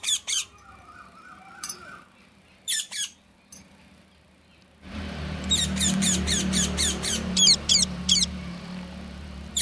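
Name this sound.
parakeet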